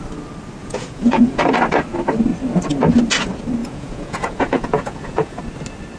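Small metal construction-kit parts, perforated steel strips, brackets and bolts, clicking and clinking against each other as they are handled and fitted together: a scatter of light clicks, the sharpest about three seconds in.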